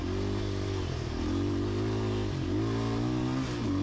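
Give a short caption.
Gasoline dirt bike engine revving hard and easing off over and over, pitch climbing and dropping with each throttle opening and shift.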